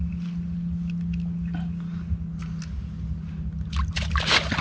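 A trout splashing and thrashing in the water of an ice-fishing hole as it is pulled up through the ice. It starts about four seconds in and is the loudest sound, over a steady low hum.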